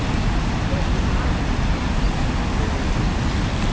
Eisackufer, Trienter Straße nach, Ponte Loreto, Bolzano BZ - 25.10.19 - Giardino delle religioni
Voci nel giardino delle Religioni, vicino al fiume Isarco
Registrato da Kosara Keskinova